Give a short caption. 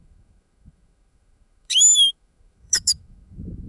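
Grey-headed goldfinch calling.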